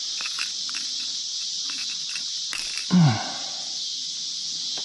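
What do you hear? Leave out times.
Steady high-pitched insect chorus, with scattered light clicks and taps.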